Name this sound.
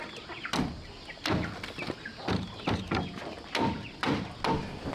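bamboo knocking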